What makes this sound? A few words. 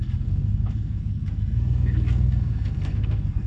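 vehicle engine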